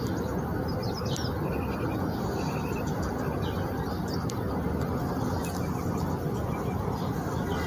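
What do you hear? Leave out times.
Steady low outdoor background noise with faint, scattered bird chirps.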